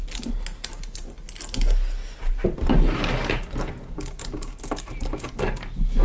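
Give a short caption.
Scissors snipping through tape wrapped on a plastic stud, with small clicks and rustles from handling the tape and the 3D-printed plastic bag body. The clicks come irregularly.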